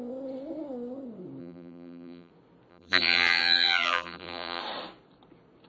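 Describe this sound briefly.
Two domestic cats caterwauling in a standoff.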